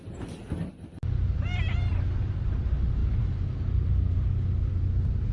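A black cat gives one short meow about one and a half seconds in, over a steady low rumble that starts suddenly just before it.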